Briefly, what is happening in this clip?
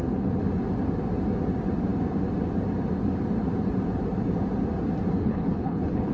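Jet airliner cabin noise in cruising flight: the steady, even, low-pitched noise of engines and airflow heard from inside the cabin, with a faint constant hum beneath it.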